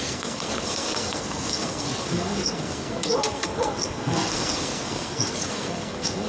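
A bird repeats a short, high chirp about twice a second. It sounds over the crackling and rustling of a plastic bag being handled, with bursts of sharp crackles about three to four seconds in.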